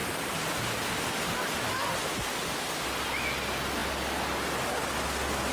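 Steady rush of small ocean waves breaking and washing up a sandy beach, with faint distant voices now and then.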